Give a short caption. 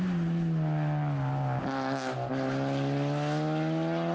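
Suzuki Swift rally car driven hard on a stage: the engine revs up, drops on each gear change and under braking, and climbs again, over several passes.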